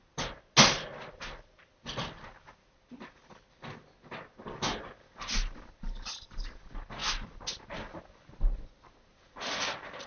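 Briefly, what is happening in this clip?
Irregular knocks, clicks and rustling.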